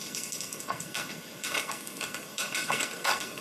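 Small screwdriver driving a screw into the side of a SanDisk SSD: faint, irregular clicks and ticks from the driver and screw, the loudest a little past three seconds in.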